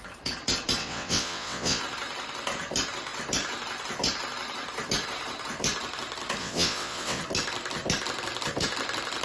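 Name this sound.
hit-and-miss engine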